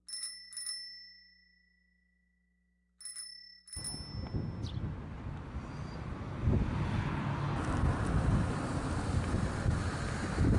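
A small bright bell rung in two quick double dings, the rings dying away between them. From about three and a half seconds in, a steady din of road traffic with low rumble takes over.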